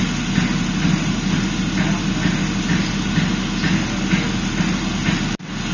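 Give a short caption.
Steady low mechanical hum throughout.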